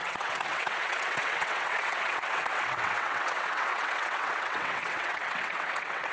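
Audience applauding steadily in a large hall.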